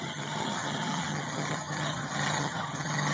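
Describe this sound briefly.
Honda Rancher 350 ATV's single-cylinder engine revving under load as it climbs a steep muddy bank, its pitch rising and falling with the throttle. It grows steadily louder as the ATV comes up toward the listener.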